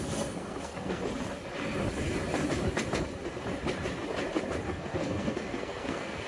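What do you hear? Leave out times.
SuperVia Série 700 electric multiple unit running at speed, heard from an open window of the car: a steady rumble of steel wheels on the rails with clicks over the rail joints and some wheel squeal on the curves.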